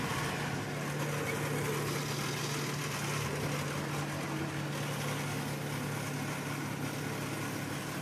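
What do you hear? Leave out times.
Kubota DC70-series combine harvester's diesel engine running steadily as the machine crawls along on its rubber tracks.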